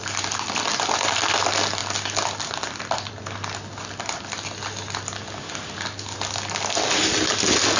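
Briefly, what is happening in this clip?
Crinkly plastic sweet wrapper being worked open by hand, rustling in irregular bursts.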